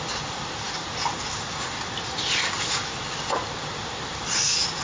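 Soft paper rustling and a faint tick as a picture book's page is turned, over a low steady room hiss.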